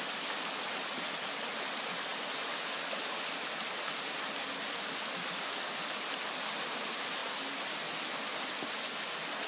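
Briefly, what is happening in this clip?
Small river rapid: water rushing steadily over rocks, an even, unbroken hiss.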